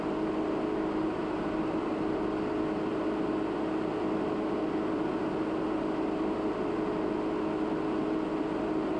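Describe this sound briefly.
2017 Jeep Renegade Trailhawk driving slowly on a dirt road, heard from inside the vehicle: a steady drone with the rumble of the tyres on sand and gravel.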